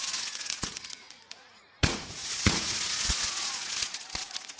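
Fireworks going off overhead. There is a sharp bang about two seconds in, then a long hiss of falling sparks that fades away, with a few scattered sharp cracks.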